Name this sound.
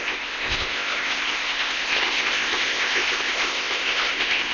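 waterfall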